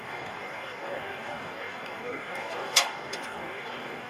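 Indistinct voices of lacrosse players and spectators carrying across the field, with one sharp crack about three seconds in, the loudest sound.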